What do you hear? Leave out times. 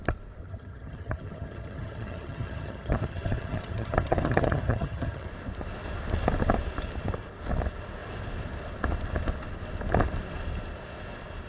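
Mountain bike riding fast over a dirt trail: wind buffeting the microphone, tyre rumble, and frequent sharp rattles and knocks as the bike hits bumps.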